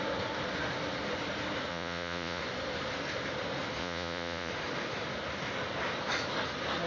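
A goods train's covered wagons passing close by at speed through the station, with a steady noise of steel wheels on the rails. A single sharp knock comes about six seconds in.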